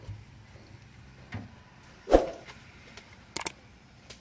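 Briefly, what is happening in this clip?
A few knocks and clicks of tableware being handled.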